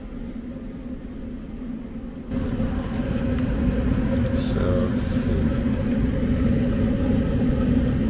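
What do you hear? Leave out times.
Goodman 90% gas furnace running, a steady motor hum over a low rumble.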